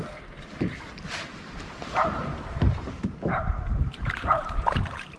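A hooked bluegill splashing at the surface and being netted beside a plastic fishing kayak, with low thumps against the hull. Several short dog barks sound in the background, most of them in the second half.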